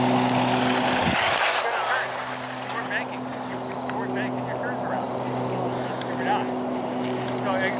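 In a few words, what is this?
skis on snow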